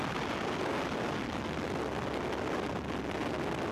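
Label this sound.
wind noise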